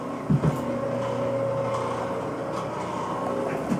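Steady mechanical hum carrying a few held tones, like a fan or motor running, with a couple of short low thumps about half a second in.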